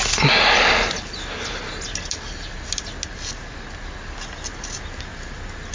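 Handling noise from a three-section Higashi Koi feeder rod being put together: a short rustle near the start, then one sharp click and a few fainter clicks.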